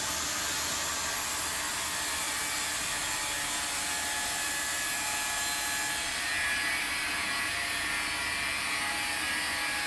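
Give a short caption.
Amada HA-250 horizontal metal-cutting band saw running with its blade cutting through bar stock: a steady sawing hiss with several thin high ringing tones.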